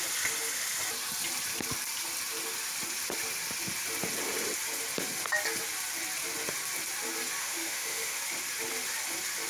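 Boiled eggs frying in hot oil in a wok, a steady sizzle. A few sharp knocks come in the middle, one with a short metallic ring, as steel bowls are handled.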